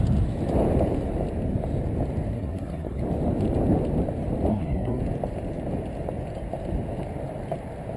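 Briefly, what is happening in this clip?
Wind buffeting the camera's microphone: a low, unpitched rushing noise that swells and eases with the gusts.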